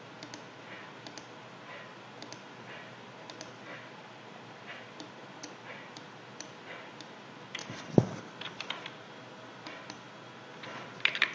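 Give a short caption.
Computer mouse clicks and keyboard keystrokes as settings are entered in a dialog.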